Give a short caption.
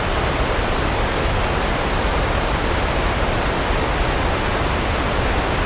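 Waterfall: falling water rushing steadily, an even, unbroken noise that is strongest in the low end.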